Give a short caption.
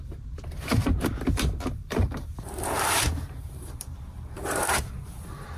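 Pleated window blinds in a van cab being slid open along their tracks.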